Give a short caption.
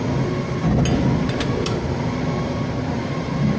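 Irregular metal clinks and knocks of hand tools against steel as the bolts holding a machine's stationary blade are fitted and tightened, over a steady background hum.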